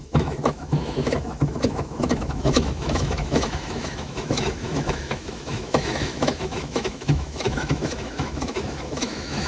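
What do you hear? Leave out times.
Fingers unscrewing the wing nut that holds a Ford Fusion's rear light unit on a long thread, giving irregular small clicks, scrapes and rustles of the nut and the wiring around it.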